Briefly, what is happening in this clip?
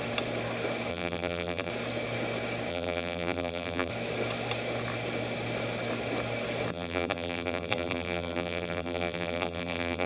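1971 Evinrude 6 HP two-stroke outboard motor running steadily at cruising speed, pushing a jon boat along, with the hiss of water and wake around the hull.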